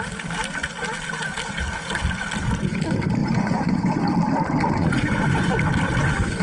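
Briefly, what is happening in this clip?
Scuba diver's exhaled bubbles gurgling out of the regulator underwater, in two long bouts.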